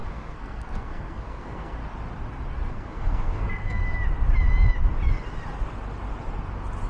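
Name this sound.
wind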